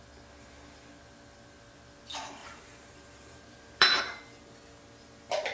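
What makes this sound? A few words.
jigger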